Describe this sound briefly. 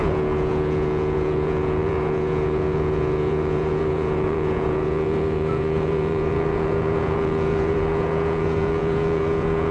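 Suzuki Raider R150 Fi motorcycle's single-cylinder engine under hard acceleration at highway speed.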